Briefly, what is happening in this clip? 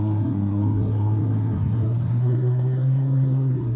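Nissan Patrol Y60's swapped-in Skyline RB25 turbo straight-six running under load on a dirt track.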